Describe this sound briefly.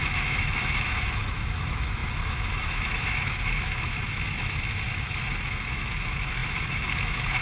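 BMW R1200RT motorcycle's flat-twin boxer engine at a steady cruise under heavy wind rush and road noise.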